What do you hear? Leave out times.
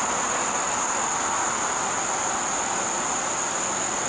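Steady high-pitched insect chorus, like crickets trilling, holding one unbroken pitch over a faint even hiss.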